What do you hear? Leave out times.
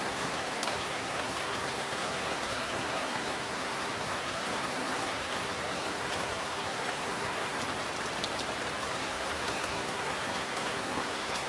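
Steady rain: an even hiss with scattered sharp ticks of drops striking.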